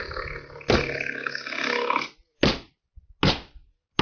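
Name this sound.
nailing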